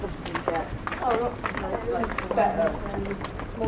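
Passers-by talking in conversation close by, several voices, with footsteps on stone paving.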